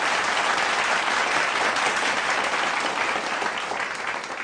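Applause: a dense, steady clatter of many hands clapping that fades out near the end.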